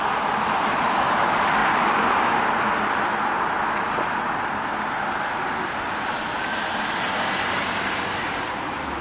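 Road traffic passing close by on a seafront road: a steady rush of tyre and engine noise that swells to its loudest about one and a half seconds in, as a car goes past, then slowly eases.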